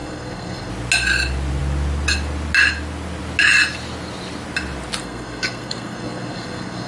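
Cutlery clinking against a dinner plate during eating: four sharp, ringing clinks between about one and three and a half seconds in, then three lighter taps.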